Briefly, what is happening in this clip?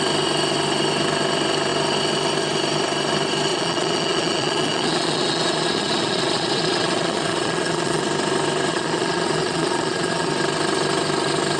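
Pillar drilling machine running, its twist drill boring into a metal workpiece.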